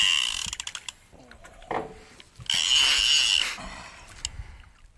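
Fishing reel whirring in bursts of about a second, a steady high whine over hiss, with a hooked fish loading the bent rod.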